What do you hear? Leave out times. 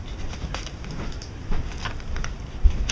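Hands handling and opening a small cardboard puzzle box: faint, irregular clicks and rustles of cardboard and plastic packaging.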